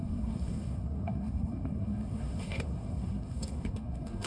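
Steady low rumble heard from inside a parked car, with a few faint clicks and taps.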